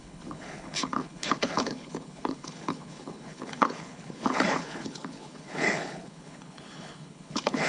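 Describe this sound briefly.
Irregular swishing and rustling of a jacket rubbing against a chest-mounted microphone while hands work a thin wire and plastic parts inside a generator housing, with a few small sharp clicks.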